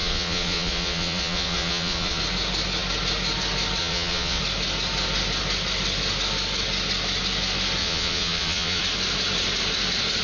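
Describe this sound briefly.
EMD G8 diesel-electric locomotive BB200 21, built in 1957, pulling a passenger train away and passing close by with its two-stroke EMD 567 diesel engine running.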